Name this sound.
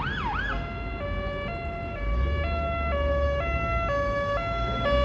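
siren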